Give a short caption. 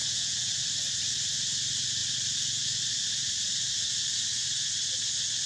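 Steady, high-pitched drone of a chorus of insects.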